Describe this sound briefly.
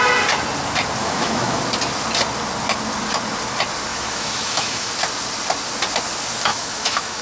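Toast frying on a hot griddle with a steady sizzle, with irregular sharp clicks and taps of utensils.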